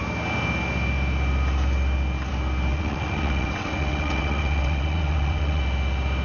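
Roadtec RP-170i asphalt paver running at work, its diesel engine a steady low drone with a high whine over it.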